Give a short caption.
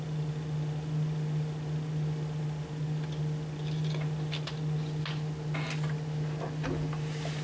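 A steady low hum from a running machine, with a few scattered sharp clicks.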